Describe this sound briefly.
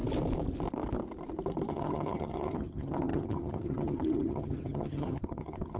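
Santa Cruz Bronson mountain bike rolling fast over dirt and rock, heard up close from a camera on the frame: a continuous rough rumble of tyres on the trail, broken by frequent knocks and rattles as the bike hits rocks and roots, with the chain slapping.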